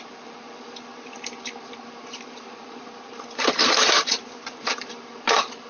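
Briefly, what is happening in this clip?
Handling noises at a taped-over car bumper opening: scattered clicks, taps and knocks.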